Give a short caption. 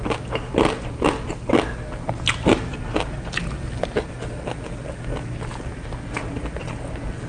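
Biting and chewing crispy baked pork belly crackling, a run of sharp crunches all through.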